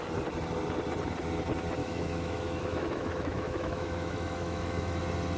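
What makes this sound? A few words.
outboard motor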